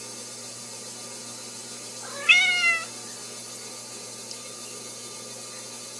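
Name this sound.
kitten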